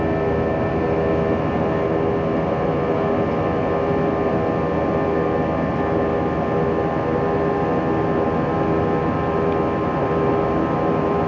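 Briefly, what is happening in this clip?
Jet airliner cabin noise in the climb after takeoff: the steady rush of engines and airflow, with several steady whining engine tones over it.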